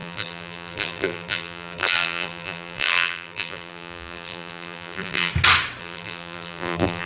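Clicks, knocks and scuffs of hard plastic being handled: the clear dust bin of a Dyson V11 cordless vacuum. The loudest are two sharp snaps, about three and five and a half seconds in.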